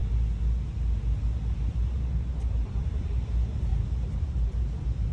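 Steady low rumble of wind buffeting a phone's microphone on the deck of a moving cruise boat.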